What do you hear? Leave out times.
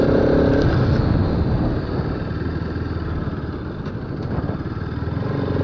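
Motorcycle engine running while riding, over a steady rumble of road and wind noise.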